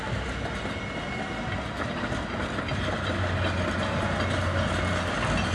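Narrow-gauge park train locomotive running past with its passenger cars: a steady low engine drone with rail noise, growing slightly louder as it approaches.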